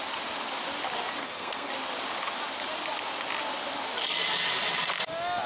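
Steady rushing of running water with scattered small clicks and knocks. A louder burst of rushing noise starts about three and a half seconds in and stops abruptly a second later, followed by faint distant voices.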